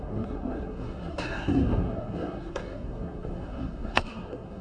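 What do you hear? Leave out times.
Batting-cage ambience.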